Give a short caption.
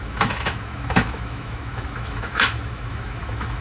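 Hard plastic parts of a vintage GI Joe Destro's Dominator toy vehicle clicking and tapping as its mechanism is worked by hand. There are scattered sharp clicks.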